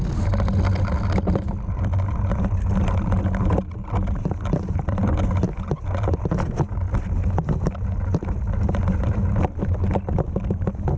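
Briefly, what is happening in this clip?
Fat bike riding fast over a rough dirt trail: tyre noise and the bike rattling and knocking over rocks.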